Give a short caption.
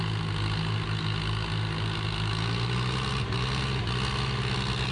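Farm tractor engine running at a steady speed, a low even drone.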